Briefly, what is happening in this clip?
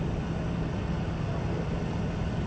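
Steady, loud rumbling noise with a strong low hum, even throughout, with no distinct events.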